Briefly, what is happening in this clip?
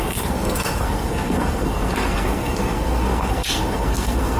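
Person biting into and chewing a piece of boiled bamboo shoot: a few short, wet clicks over a faint steady hum.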